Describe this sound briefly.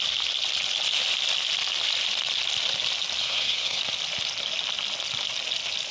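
Bata fish frying in hot oil in a wok.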